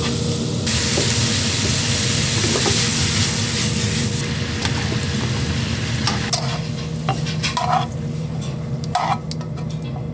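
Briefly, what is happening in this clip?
Sliced meat and onions sizzling loudly in a hot frying pan as they are stir-fried, with scattered clicks of metal utensils against the pan.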